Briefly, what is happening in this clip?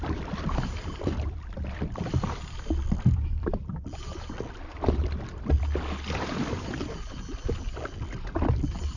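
Sea water lapping and slapping irregularly against the hull of a drifting jet ski, with gusts of wind rumbling on the microphone.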